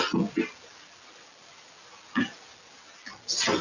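A person coughing: a quick run of short coughs at the start and one more about two seconds in.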